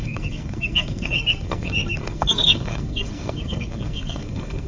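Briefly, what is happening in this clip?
A flock of young chicks peeping without pause: many short, high, falling cheeps overlapping, over a low steady rumble.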